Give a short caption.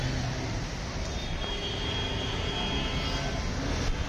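Motorcycle engine running as it rides slowly through floodwater, over a steady wash of traffic and water noise.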